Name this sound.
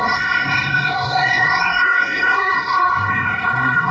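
ambulance siren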